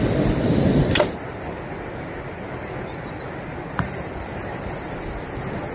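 Camp gas stove burner running with a low steady rush, cut off about a second in by a short loud swish. Then quiet night ambience with a faint steady high whine and a single small click.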